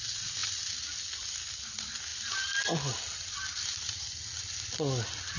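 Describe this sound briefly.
Shrimp and squid skewers sizzling steadily on a wire grill rack over hot charcoal.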